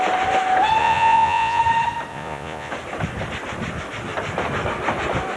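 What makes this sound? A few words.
steam train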